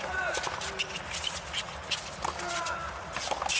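Tennis rally on a hard court: a series of sharp knocks from racket strikes, ball bounces and footwork, with short squeaks from shoes on the court, over the low hum and murmur of the stadium.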